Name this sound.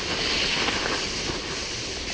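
skis on snow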